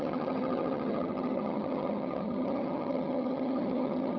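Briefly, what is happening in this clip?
Small boat's motor running steadily as the boat moves along the river.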